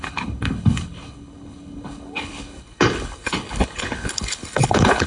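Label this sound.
water purifier pump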